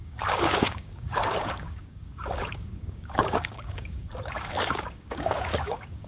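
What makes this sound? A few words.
puddle splashing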